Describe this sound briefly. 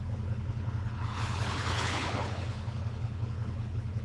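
Ford 5.0 V8 on a stock exhaust, cold-starting after two months standing.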